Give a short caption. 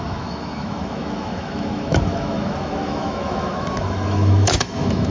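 Starter motor from a 6.5 diesel being bench-tested.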